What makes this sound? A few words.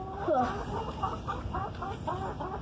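chicken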